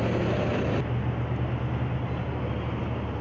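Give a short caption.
Gunfire in an urban firefight.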